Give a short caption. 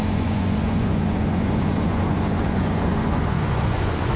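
Motorbike engine running steadily at road speed under a rush of wind noise.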